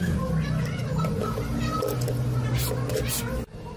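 Sharp clicks and taps of small loudspeakers being handled and seated in a plastic radio-cassette casing, the loudest about halfway through. Under them runs a low, drawn-out, voice-like sound that cuts off abruptly near the end.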